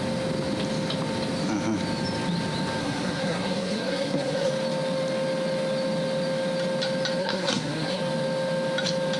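Electric arc welding iron: a steady sizzle from the arc with a steady whine from the welding machine. Sharp crackling pops come in about seven seconds in and grow more frequent near the end.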